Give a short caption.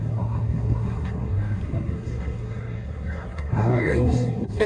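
Low, steady rumble of idling car engines, with people's voices talking around it.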